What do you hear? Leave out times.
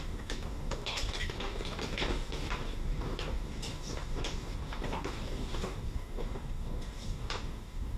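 Cooked shrimp being tipped and shaken out of a plastic bag onto a ceramic plate: an irregular run of light clicks and clatters of shells on the plate, with the bag crinkling.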